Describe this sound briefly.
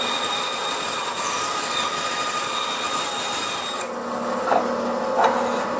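Bandsaw running steadily while its blade crosscuts a piece of timber fed on a mitre gauge, with no dust extractor running.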